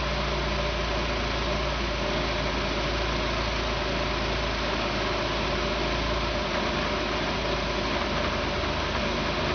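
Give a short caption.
Engine idling on a Weber 32/36 DGV-type two-barrel carburetor while the idle mixture screw is turned leaner.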